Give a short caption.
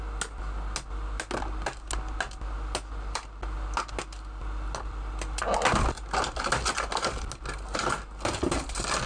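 Hands unboxing a fashion doll: cardboard and plastic packaging rustling, with many small clicks and clinks as the small plastic accessories are handled and snipped free with scissors.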